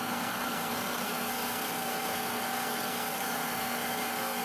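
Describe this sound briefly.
Inficon refrigerant recovery machine running steadily, a loud even mechanical hum with a few held tones, as its compressor pulls R-22 refrigerant out of the system.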